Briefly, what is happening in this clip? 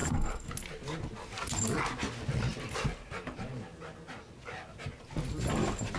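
Two Bouvier dogs play-wrestling: panting and scuffling with scattered sudden knocks.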